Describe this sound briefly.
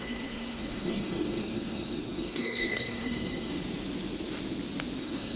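Metal chimes ringing softly in a few clusters.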